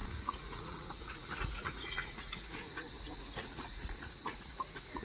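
Steady high-pitched insect chorus, with faint scattered taps of a water buffalo herd's hooves on a dirt lane.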